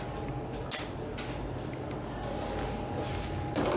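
Handling sounds of an ultrasound gel bottle and transducer probe: one sharp click about a second in and a brief rustle near the end, over a steady low hum.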